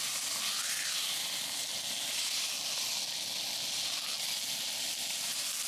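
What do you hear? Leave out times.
Chicken thigh frying on a hot iron griddle plate: a steady, high sizzle of fat and juices, with the gas single burner running beneath.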